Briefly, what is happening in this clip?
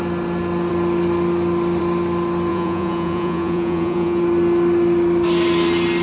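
Corley circle sawmill running: a steady mechanical drone with a strong hum from the power unit and spinning blade.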